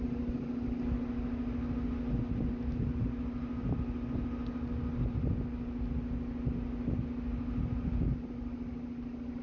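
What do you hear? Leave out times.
Steady mechanical hum of a running motor, one constant pitch with a low rumble beneath it.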